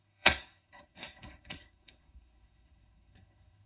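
Paper trimmer cutting cardstock: one loud, sharp snap about half a second in, then a few lighter clicks and scrapes over the next second as the blade is worked.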